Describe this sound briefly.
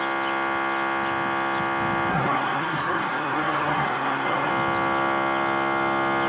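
Viking jump pack's built-in tire-inflator compressor running steadily, a constant electric hum with many overtones. It is pumping a tire up past 38 PSI, close to its automatic shut-off pressure.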